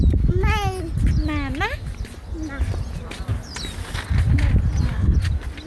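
A few short, high-pitched voice sounds that slide up and down in pitch, one rising sharply about one and a half seconds in, over a low rumbling noise on the microphone.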